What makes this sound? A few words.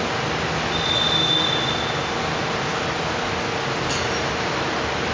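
room noise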